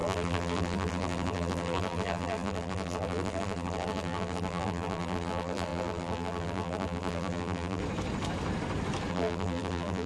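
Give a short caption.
A boat's motor running steadily, with indistinct voices over it.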